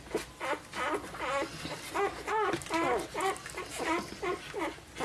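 Five-day-old Golden Retriever puppies squeaking and whimpering while nursing: a quick run of short, high squeaks, several a second, busiest in the middle.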